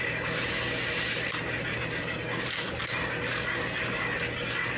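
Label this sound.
pouring flakes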